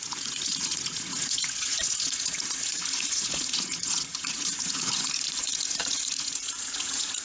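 Warm tap water running from a bathroom faucet and splashing over a plastic printhead into the sink basin, a steady hiss that grows louder about half a second in as the stream hits the part.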